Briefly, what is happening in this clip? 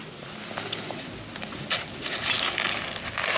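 Fabric Bone-Dri gun drying case being unstrapped and unrolled: rustling and scattered clicks of fabric and strap.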